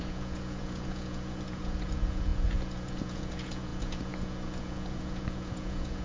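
Scattered light clicks of a computer mouse and keyboard being worked, irregularly spaced, over a steady low electrical hum.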